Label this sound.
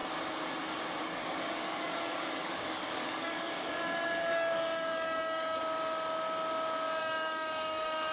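router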